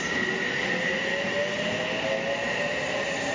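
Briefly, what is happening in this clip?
Odakyu 50000 series VSE Romancecar and a commuter train passing each other on neighbouring tracks: the rumble of wheels on rail.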